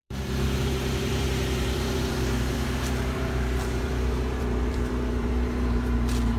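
2020 Jeep Wrangler Sport's engine idling steadily. The sound cuts in after a brief silent gap at the start.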